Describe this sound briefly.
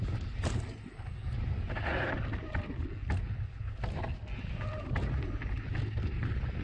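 Riding noise of a mountain bike descending a rough natural trail, heard from a camera mounted on the bike or rider: wind buffeting the microphone as a constant rumble, over continual knocking and rattling from the bike on rocks and roots, with a few brief higher-pitched sounds.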